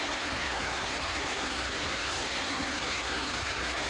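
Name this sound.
stream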